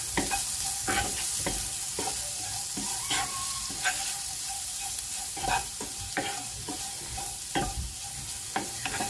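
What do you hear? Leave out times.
Onion and spice mixture frying and sizzling in a non-stick pan while a spatula stirs it, with irregular scrapes and taps of the spatula against the pan throughout.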